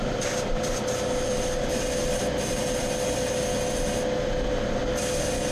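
Airbrush hissing as it sprays primer, over a steady machine hum. The spray hiss cuts out for about a second near the end, then resumes.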